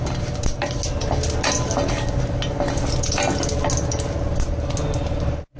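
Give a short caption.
Whole dried red chillies and spices frying in hot oil in a stainless steel kadhai, with a wooden spatula stirring and scraping, a faint steady sizzle with small crackles.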